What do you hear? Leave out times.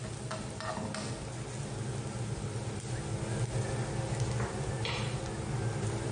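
Chopped onions sizzling in oil in a non-stick frying pan, stirred and scraped with a spatula, with frequent short scrapes and taps. A steady low hum runs underneath.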